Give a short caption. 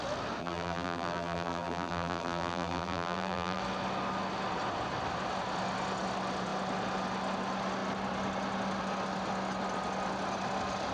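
Heavy diesel engines of AEC Mercury dump trucks and a hydraulic excavator running steadily on a construction site.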